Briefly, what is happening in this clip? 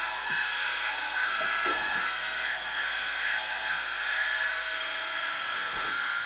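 Small DC electric motor turning a homemade MDF rotating TV stand, running with a steady whine. A few soft knocks come through as the stand moves.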